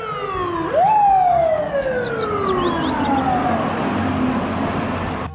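Fire-engine siren wailing. About a second in, its pitch jumps up quickly, then slides slowly down over about three seconds, fades into a hiss, and cuts off suddenly near the end.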